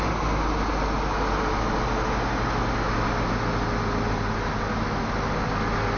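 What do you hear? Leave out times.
MAN TGX 18.470 truck's six-cylinder diesel engine running under way, a steady low drone whose pitch dips slightly.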